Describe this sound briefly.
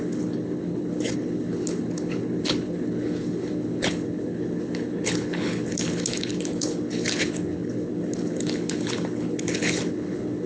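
Pink floam slime, slime packed with foam beads, pressed and kneaded by hand.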